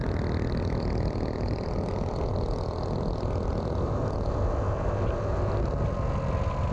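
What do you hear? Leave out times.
Coleman CT200U minibike's single-cylinder engine with an RLV silencer, running steadily at road speed, with wind rushing over the microphone.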